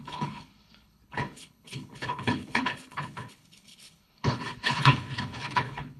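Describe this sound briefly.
A small hand tool scraping softened tar and grime off a steel exhaust hanger part soaked in acetone solvent, in several irregular bursts of strokes with short pauses between.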